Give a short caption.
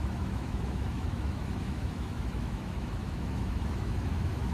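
Steady low rumble and rush of an Indian Railways goods train's covered box wagons running past close alongside, heard from a train window.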